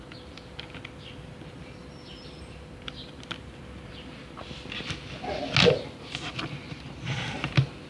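Scattered light clicks and handling knocks, with one louder sharp knock about five and a half seconds in, over a faint steady hum.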